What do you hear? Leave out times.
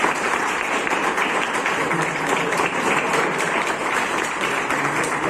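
A roomful of schoolchildren and adults applauding. The clapping breaks out all at once and keeps up steadily.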